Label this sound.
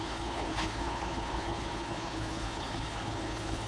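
diesel engine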